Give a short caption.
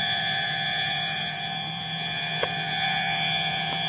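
Steady chorus of night insects in a rice paddy, many high buzzing and trilling tones held without a break over a low steady hum, with two short clicks.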